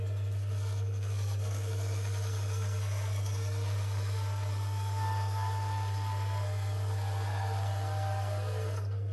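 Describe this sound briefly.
Wood lathe running with a steady motor hum while a turning chisel cuts a spinning wooden dowel, making a continuous hissing shaving noise.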